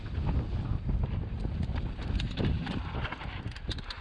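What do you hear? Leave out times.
Wind buffeting the microphone of a mountain bike descending a rocky dirt trail, with the frequent clicks, knocks and rattles of the bike and its tyres going over rocks and loose dirt.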